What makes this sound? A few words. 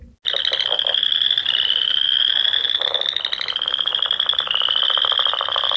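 frog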